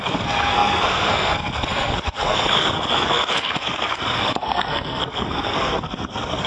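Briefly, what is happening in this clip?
Wind buffeting the microphone and rushing water, with spray breaking over the deck of an ocean racing yacht sailing fast. It is a loud, continuous noise, cut by a few brief dips.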